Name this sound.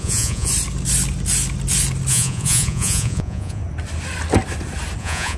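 scrub brush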